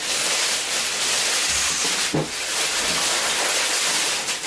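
Tissue paper rustling and crinkling as hands rummage through a cardboard box of packed clothes, with several louder crackles.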